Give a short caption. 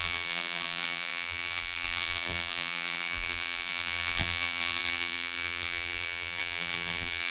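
LG CordZero cordless stick vacuum running at a raised suction level, a steady motor whine over a rush of air as its bristle carpet brush head is pushed over a rug.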